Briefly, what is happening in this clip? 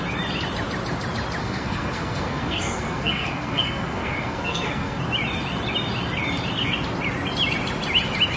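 Steady running noise of a pontoon boat under way on a lake, motor and water together.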